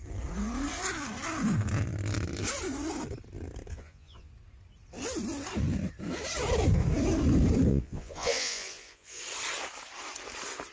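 Tent door zipper being pulled open in several rasping runs, with the tent fabric rustling as it is handled; the loudest run comes about seven to eight seconds in.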